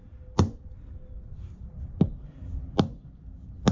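Rubber mallet knocking on a Pennsylvania bluestone flagstone, five sharp knocks at uneven intervals, tapping the stone down into its mortar bed.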